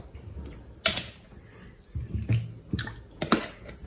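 Peeled yam slices dropped by hand one at a time into a pot of hot water: a handful of soft plops and small splashes, with light knocks of the slices against the pot and bowl.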